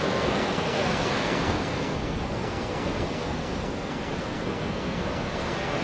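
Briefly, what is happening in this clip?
Ocean surf washing steadily on the shore, with wind noise on the microphone.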